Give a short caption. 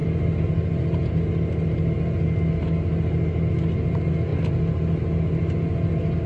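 Farm harvest machine's engine and grain unloading auger running at a steady drone while wheat pours into a grain trailer. The low hum holds even throughout, with a few steady whining tones above it.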